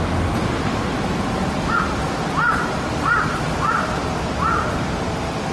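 A bird calling five times in a quick series, the calls about two-thirds of a second apart, over a steady background hum.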